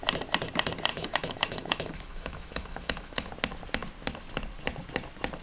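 SeaSucker vacuum-cup mount being pumped by hand, its plunger clicking in a rapid even run of about four to six strokes a second. Each stroke draws more vacuum under the rubber cup to clamp it to the car roof.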